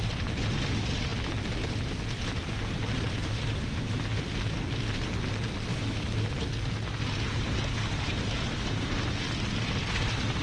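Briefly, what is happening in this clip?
Wind buffeting the microphone and water rushing past the hulls of a Nacra 20 catamaran sailing fast downwind under spinnaker: a steady, loud rushing noise with a deep rumble underneath.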